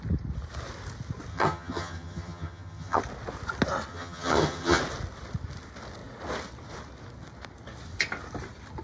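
A handful of sharp, woody knocks at uneven intervals a second or more apart, the loudest about one and a half seconds in.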